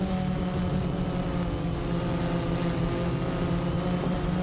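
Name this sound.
drone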